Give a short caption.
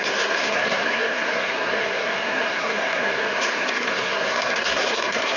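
A steady mechanical hum runs underneath, with scattered light clicks and crinkles as a peeled onion is taken from a plastic bag and handled on a plastic cutting board.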